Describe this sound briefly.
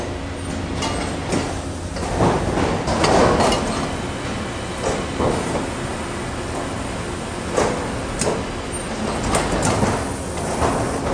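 Frozen-fish packaging machine running.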